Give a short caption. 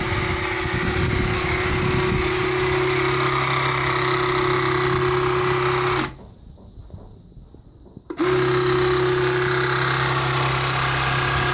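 Graco X-Force HD handheld battery-powered airless sprayer spraying epoxy primer: its piston pump runs with a steady hum under the hiss of the spray.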